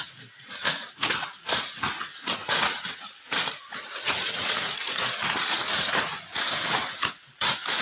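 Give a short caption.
Dry grass and stalks crackling, snapping and rustling as a man cuts and tears out dense weeds. The cracks come in a quick, irregular run.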